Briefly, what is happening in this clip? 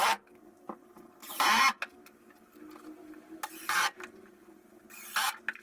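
Wooden panels being fitted inside a wooden crate: about five short scrapes of wood rubbing on wood, with light knocks and clicks between them, over a faint steady hum.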